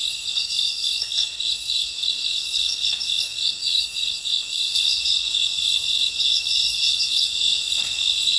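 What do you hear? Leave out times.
A chorus of crickets chirping at night.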